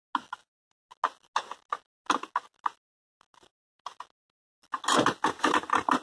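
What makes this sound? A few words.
computer hardware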